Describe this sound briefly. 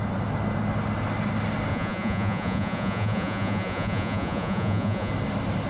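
Combine harvester running at working speed while cutting cereal, with a tractor pulling a grain trailer alongside: a steady machine drone with a thin high whine over it, slowly growing louder as the machines come closer.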